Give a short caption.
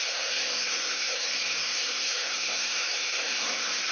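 iRoaster 600 coffee roaster running mid-roast.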